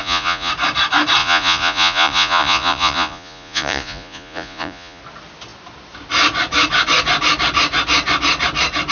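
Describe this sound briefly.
A file rasping back and forth round the joint between an antler thumbstick head and its wooden shank, blending the joint flush and down to the tape.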